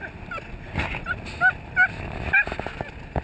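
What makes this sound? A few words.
dog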